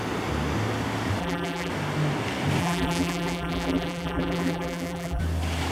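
Small surf breaking on a sand beach and washing up the shore as a steady hiss of foam. It swells with a breaking wave around the middle and drops off suddenly near the end. Wind buffets the microphone in low, gusty rumbles.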